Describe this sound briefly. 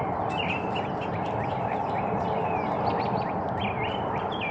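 Small birds chirping in clusters of quick, short chirps over a steady background hiss, with scattered light clicks.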